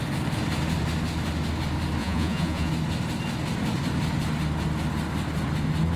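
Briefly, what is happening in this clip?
Kubota DC-70 combine harvester running as it cuts rice: a steady diesel engine note over the rushing of its machinery.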